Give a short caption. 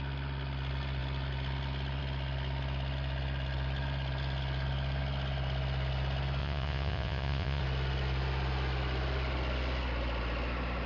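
Zetor 7245 tractor's four-cylinder diesel engine running steadily and loud under ploughing load.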